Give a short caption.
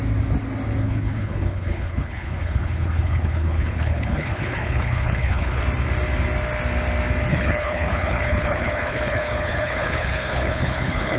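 Small boat's outboard motor running steadily, with wind buffeting the microphone.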